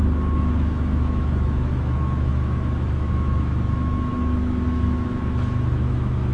inside the old pump room - machines humming